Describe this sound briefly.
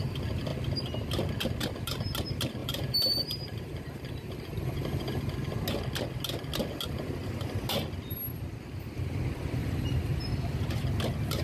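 Metal ladle and spatula scraping and clanking rapidly against a steel wok while fried rice is stir-fried, over the steady low rumble of a high-flame gas wok burner.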